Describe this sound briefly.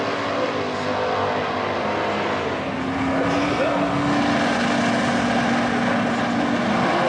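Stock Eliminator drag-racing cars' engines running loud and steady.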